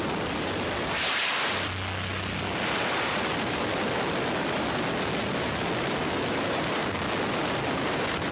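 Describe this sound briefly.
Freefall wind rushing over the camera's microphone: a loud, steady rush of air.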